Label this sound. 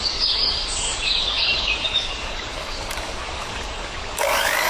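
hand mixer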